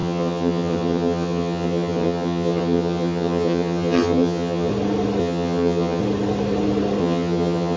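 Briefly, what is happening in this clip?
A kitchen appliance's motor humming steadily on one low pitch.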